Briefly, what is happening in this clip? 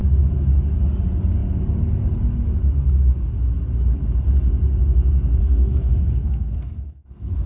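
Mercedes-Benz OH 1626 sleeper bus running at speed on the toll road, a steady low rumble of engine and road noise heard from inside the cabin.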